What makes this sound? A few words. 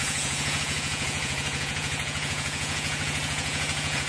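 band sawmill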